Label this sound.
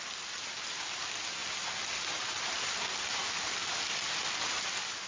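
rain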